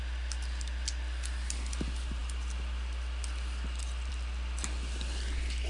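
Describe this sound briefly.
Small, sharp clicks and light scraping of a plastic pry tool working at the latch of a laptop LCD panel's display-cable connector.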